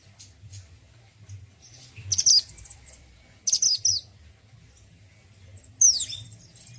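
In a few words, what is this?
minivet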